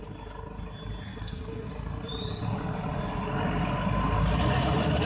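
Toyota Hilux pickup driving slowly over a muddy track toward the microphone, its engine and the noise of its passage growing steadily louder.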